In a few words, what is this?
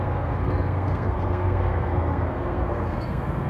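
mechanical hum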